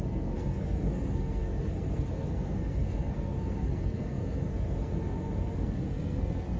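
Steady engine and airflow noise inside a passenger plane's cabin shortly after takeoff, with a thin, steady high whine above it.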